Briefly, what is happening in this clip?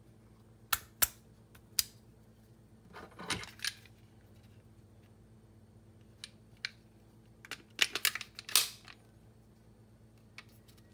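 Parts of a field-stripped Taurus G2C 9mm pistol being handled: magazine, slide, frame and cartridges, giving scattered sharp metal-and-polymer clicks and clacks.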